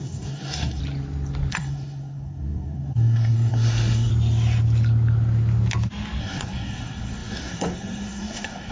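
Small electric trolling motor humming steadily. Its hum gets louder and lower about two and a half seconds in, then steps up in pitch about five and a half seconds in as the speed setting changes. A few sharp clicks sound over it.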